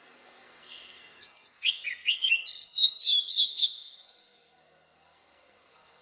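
Male oriental magpie-robin singing a single loud phrase of sharp, clear whistled notes, many sliding down in pitch, starting about a second in and lasting about two and a half seconds.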